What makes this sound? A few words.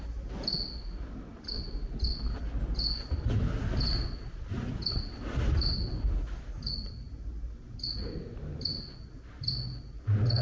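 chirping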